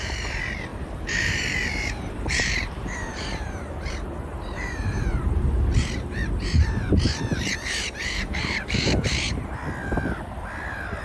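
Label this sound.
bird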